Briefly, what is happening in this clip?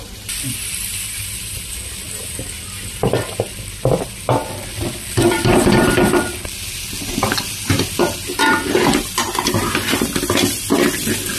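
Crab curry sizzling in a metal pan while a spoon stirs it, knocking and scraping against the pan in quick irregular clicks.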